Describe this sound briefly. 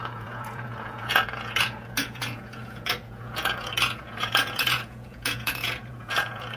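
Marbles rolling and clattering through a plastic marble run: a quick, irregular run of sharp clicks and clacks as they drop through the tubes, funnels and bowls.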